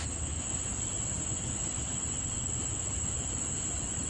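Steady high-pitched chorus of night insects, with a low rumble underneath and a faint click of handling near the start.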